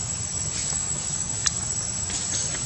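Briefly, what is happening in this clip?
Steady high-pitched drone of insects, over a constant low rumble of wind on the microphone, with a few faint light clicks.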